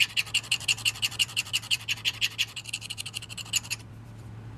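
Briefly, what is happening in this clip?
Steel upholstery sewing needle scraped rapidly back and forth in the narrow nail nick of a pocket knife blade, scratching out packed grime.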